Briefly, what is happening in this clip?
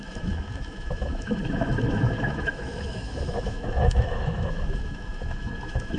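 Scuba diver breathing through a regulator underwater.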